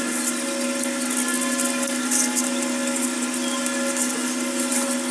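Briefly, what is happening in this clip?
Small corded handheld electric tool running with a steady high motor whine, with scratchy crackles as it works on the cardboard.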